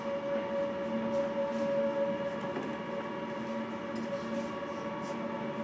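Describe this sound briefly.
Bakery dough-handling machinery.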